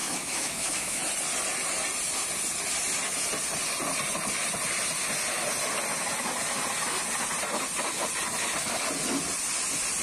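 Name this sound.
pressure washer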